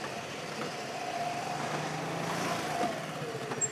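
Motor scooter engine running as the scooter rides off, its note falling as it slows about three seconds in.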